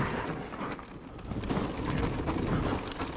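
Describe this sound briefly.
Mountain bike descending a rough dirt trail: knobbly tyres rumbling over dirt and roots, with the bike clattering and knocking over bumps in waves of louder rumble.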